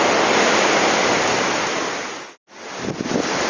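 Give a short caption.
Storm-driven surf rushing and breaking, with strong wind gusting on the microphone.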